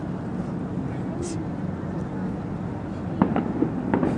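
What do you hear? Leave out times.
Kettlebell lifters breathing in short hissing exhales over a steady outdoor background hum.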